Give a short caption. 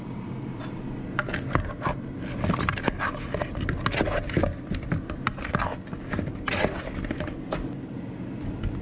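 A wooden spoon knocking and scraping against a mixing bowl as raw potato chunks are tossed with oil and seasoning, in two spells of clatter, over a steady low hum.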